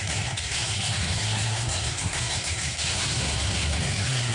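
V8 hot rod coupe engine idling steadily as the car creeps slowly into a garage.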